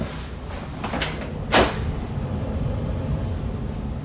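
A few knocks and clicks: a light one just after the start, a pair about a second in, and the loudest, sharpest knock just under two seconds in.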